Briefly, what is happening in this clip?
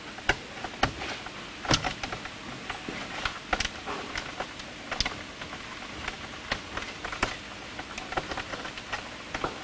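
Irregular clicks, taps and rustles of cables and plastic connectors being handled and fitted at a hot tub's control board, as the heater wiring is reconnected.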